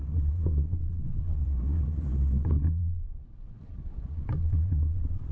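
Strong wind buffeting the microphone, a low rumble that eases off briefly around the middle, with a few light knocks.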